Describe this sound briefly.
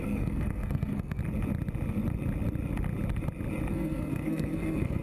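Loud, steady rumble of wind rushing over the microphone of a camera on a bicycle descending a mountain road at speed.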